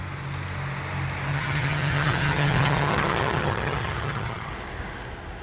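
1966 Chevrolet Corvair Corsa Turbo's turbocharged air-cooled flat-six driving past. Its steady engine note and road noise grow to their loudest about halfway through, the engine tone drops away as the car passes, and the sound fades as it moves off.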